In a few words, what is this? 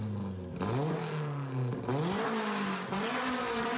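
car engine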